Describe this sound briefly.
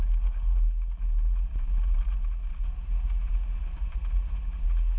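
A heavy camper truck's engine running as it drives a desert gravel track.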